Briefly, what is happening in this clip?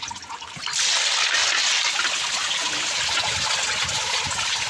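Water poured over a bamboo basket of small fish, splashing and trickling down through the fish and the weave as the catch is rinsed.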